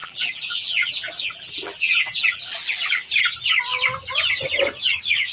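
A flock of young upgraded native chickens peeping continuously in rapid, short, high, falling cheeps, with a few lower clucks about three and a half to four and a half seconds in and a brief rustle about two and a half seconds in. The birds are hungry and have not yet been fed.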